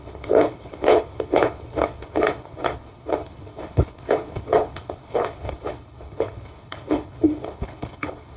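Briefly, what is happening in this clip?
Slate pencil being bitten and chewed close to the microphone: sharp, dry crunches coming in quick clusters, with a few sparser pauses.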